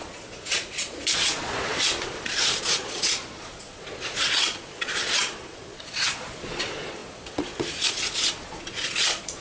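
Knife blade cutting slices off a hand-held peeled chayote: a string of short, crisp scraping cuts at an uneven pace of about one or two a second.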